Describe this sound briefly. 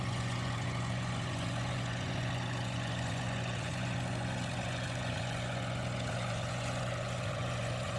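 Antique farm tractor engine running steadily at one constant speed.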